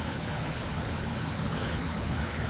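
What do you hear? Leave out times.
Crickets chirping in a steady, high-pitched chorus over a low outdoor rumble.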